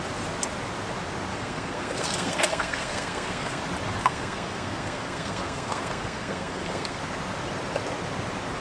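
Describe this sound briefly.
Camp stove gear being handled in a small fabric pouch.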